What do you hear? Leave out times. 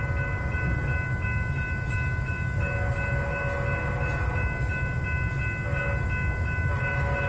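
Distant passenger train led by two Siemens SC-44 Charger diesel locomotives, heard approaching.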